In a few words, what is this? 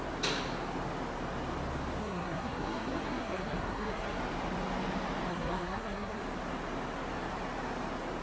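room tone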